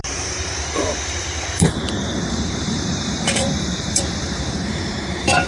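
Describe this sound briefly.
Insects trilling in a steady, high-pitched drone.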